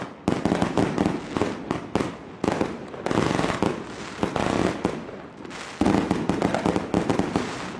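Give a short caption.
Fireworks going off in quick succession: many sharp bangs and crackles packed close together, swelling and easing in waves.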